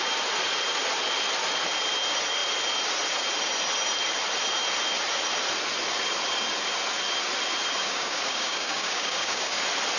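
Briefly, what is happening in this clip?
Steady rushing of flowing water, an even hiss with a thin, steady high-pitched tone running through much of it. The level jumps up and down several times.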